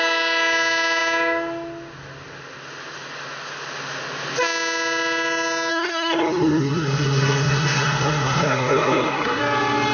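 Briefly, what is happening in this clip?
A WDP4D diesel locomotive sounds its air horn in two long blasts as it approaches.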